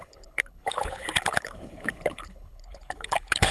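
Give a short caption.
Water sloshing and gurgling around a camera held just below the sea surface.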